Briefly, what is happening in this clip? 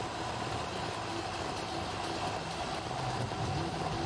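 A radio-controlled car's motor running as the car drives across grass, with a steady whine and a higher tone that rises and falls with its speed.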